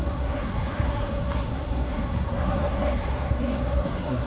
Hampstead Heath, London - Hampstead Heath
Near the big dead tree
19°C
6 km/hr 120